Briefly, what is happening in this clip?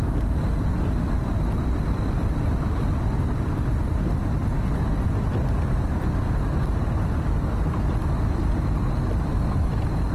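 Steady low rumble of distant motor traffic.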